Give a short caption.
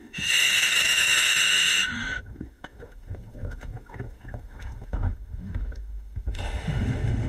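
A scuba diver breathing through the demand-valve regulator of a full face mask.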